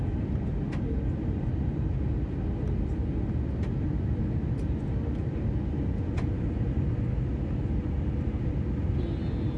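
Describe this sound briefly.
Cabin noise of an Airbus A320-233 in flight, heard from a window seat beside the wing: a steady, even rush of airflow and IAE V2500 turbofan engine noise, heaviest in the low rumble.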